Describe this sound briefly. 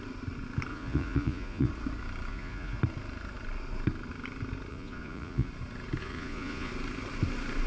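Dirt bike engine running steadily while riding a rough dirt trail.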